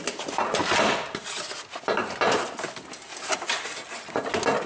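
Hard plastic and metal clattering, knocking and scraping: a car's radiator cooling fan and shroud assembly being tugged and rattled as it catches on a cooler line on its way down. Irregular sharp knocks, the loudest about a second in and near the middle.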